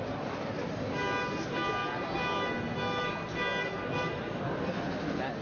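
Crowd chatter in a large hall. Over it, a horn-like pitched note sounds in about five short blasts, starting about a second in and lasting around three seconds.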